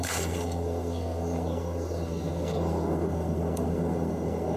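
Brief rustle of mango leaves about a third of a second in, as the cut-off top of the seedling is lifted away, over a steady low hum with faint high chirps.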